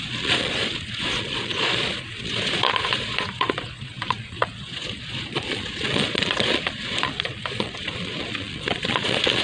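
Rustling and crackling of a nylon fishing net being handled and worked into a woven plastic sack, with scattered sharp clicks and ticks.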